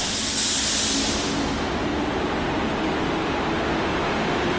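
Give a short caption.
ZSSK class 350 electric locomotive drawing a passenger train slowly into the platform.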